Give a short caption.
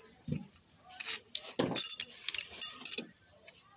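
Metal clinks and knocks of a threaded swingarm-bush puller and a spanner being handled, irregular.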